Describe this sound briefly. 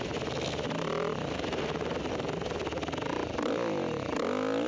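Motocross bike engine at race pace, heard close up from on the bike, its pitch rising and falling over and over as the rider accelerates, shifts and backs off through the corners.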